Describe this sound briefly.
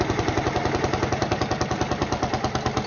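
Single-cylinder hot-bulb two-stroke engine of a Lanz Bulldog-type tractor running under load as it pulls a weight-transfer sled, a steady, rapid chugging beat.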